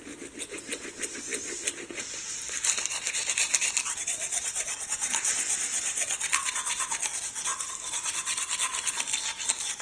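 Manual toothbrush scrubbing teeth in quick, rhythmic back-and-forth strokes.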